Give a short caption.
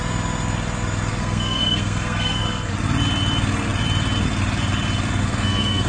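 Engine of a tracked miniature car wrecker running steadily while it manoeuvres under and lifts a car.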